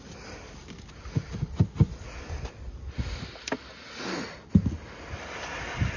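Scattered light knocks and rustling from a beehive's parts being handled.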